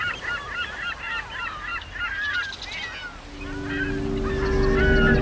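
A flock of geese honking, many short calls overlapping. A little past halfway a steady low drone with a rumble rises in beneath the honking.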